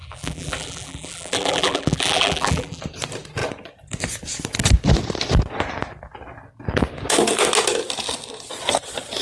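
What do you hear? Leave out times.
Handling noise of plastic toys: irregular rustling and scraping, with a few sharp knocks.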